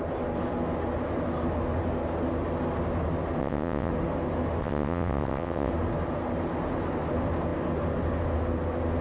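Montreal Metro Azur train running on its rubber tyres, heard inside the car: a loud, steady rumble with a constant low hum.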